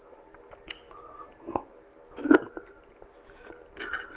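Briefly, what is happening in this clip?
Close-up chewing and mouth sounds of a person eating soft-braised pork and rice with his fingers: irregular wet clicks and smacks.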